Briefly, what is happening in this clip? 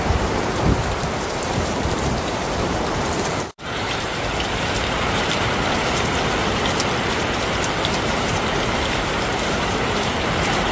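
Heavy downpour falling steadily, with the fine patter of individual drops hitting surfaces.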